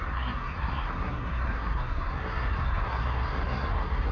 Kronshagen, Deutschland - Sunday late afternoon
Spring, Sunday, late afternoon in an urban residential district. Birds, traffic, a plane, some people and children. Binaural recording, Soundman OKM II Klassik microphone with A3-XLR adapter and windshield, Zoom F4 recorder.
Kronshagen, Germany, 7 May 2017